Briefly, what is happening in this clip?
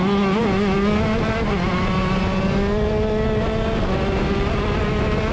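Vortex ROK Shifter kart's 125cc two-stroke engine running hard at racing speed, heard from on board. Its note climbs and drops over and over as the driver shifts gears and brakes for corners.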